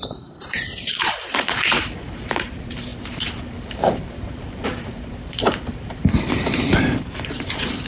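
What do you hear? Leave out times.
Thin wooden strips and bamboo dowel rods being handled on a workbench: faint, scattered clicks and taps as the sticks knock together and against the bench, with a couple of short stretches of soft rubbing and rustling later on.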